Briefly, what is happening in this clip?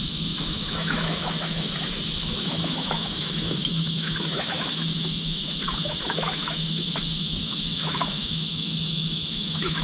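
Paddle strokes splashing and dripping in the water at an easy, irregular pace, over a steady high insect chorus.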